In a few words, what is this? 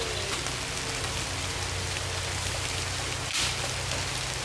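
electric chainsaw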